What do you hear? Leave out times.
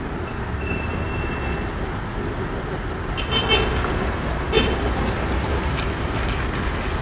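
Steady traffic rumble from vehicles passing on a wet street, a motorbike, a car and a small truck among them. A few short sharp sounds stand out over it.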